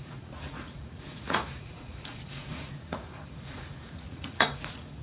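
Handling noise: a few sharp knocks and clacks of things being moved about, the loudest about four and a half seconds in, over a low steady hum.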